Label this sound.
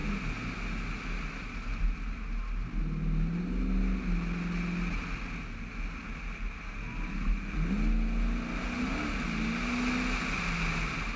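car engine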